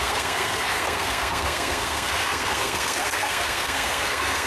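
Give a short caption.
Chicken sizzling steadily as it stir-fries in a frying pan, with scattered small crackles and pops.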